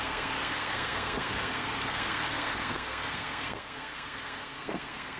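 A small open boat under way: steady outboard motor with wind on the microphone and water rushing past the hull, a few light knocks, and the sound easing somewhat about three and a half seconds in.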